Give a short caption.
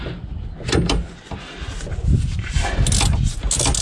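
A 13 mm ratchet wrench being worked back and forth to loosen a bolt, its pawl clicking.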